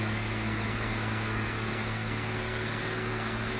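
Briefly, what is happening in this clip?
IHC 1255 tractor's diesel engine running at a steady road speed: a strong, even low drone over road and wind noise, heard from the driver's seat.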